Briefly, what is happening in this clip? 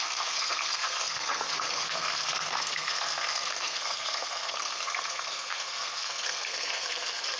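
Chopped onion frying in hot mustard oil with whole spices in a kadai.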